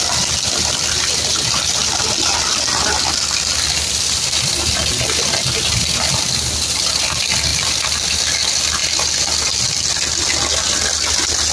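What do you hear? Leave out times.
Heavy rain pouring steadily onto muddy ground and standing floodwater, a dense even hiss with the patter of drops.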